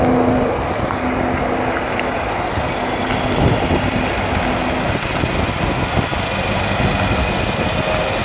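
Nissan Titan pickup's V8 engine running at low speed and idling as the truck creeps up and stops alongside, a steady low hum.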